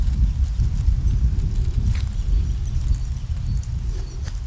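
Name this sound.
wind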